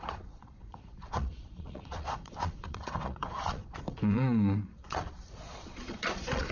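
Cardboard box packaging being handled: scraping and rustling with several small knocks as the camera is worked out of its cardboard insert. About halfway through comes a short wavering hum.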